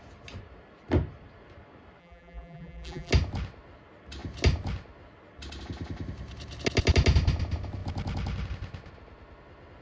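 Kittens playing on a hollow plastic step stool: three sharp knocks of paws and bodies against the plastic, then a rapid clatter of claws scrabbling on it for about three seconds.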